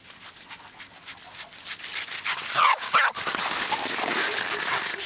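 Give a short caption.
Jack Russell terriers barking and yipping in bouts as they play.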